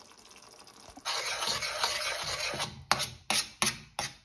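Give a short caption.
Metal spoon stirring thick curry gravy in a stainless steel pan, scraping the pan.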